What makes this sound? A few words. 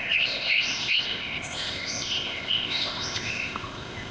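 pouring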